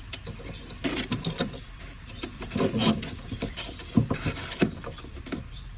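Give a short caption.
Fingers working at a plastic retaining clip on a handbrake cable end, with scattered small clicks, knocks and scrapes of the cable and its metal bracket being handled.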